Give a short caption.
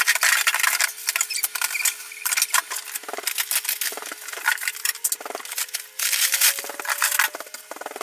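Rustling and crinkling of bags and packaging being handled and put away, in many short irregular bursts.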